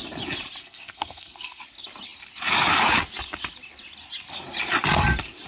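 A roll of bitumen roofing membrane being handled and shifted on an asphalt-shingle roof. A rustling scrape comes about two and a half seconds in, and a louder scrape with a dull thump comes near the end.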